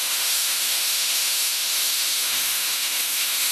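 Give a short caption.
Plasma cutter cutting through stainless steel sheet.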